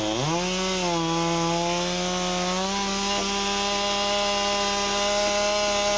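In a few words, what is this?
chainsaw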